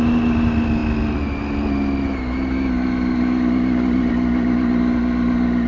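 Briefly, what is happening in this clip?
Triumph Tiger 800 XCx's three-cylinder engine running under way on a dirt road.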